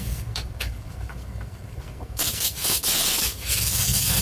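Compressed-air blow gun blowing out radiator fins, clearing off brake cleaner and loosened dirt. Quiet at first, then a few short hissing blasts about two and a half seconds in, followed by longer blasts near the end.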